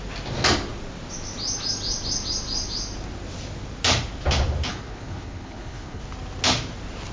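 A bird chirping in a quick, even run of about eight short high notes, with a few sharp knocks before and after it.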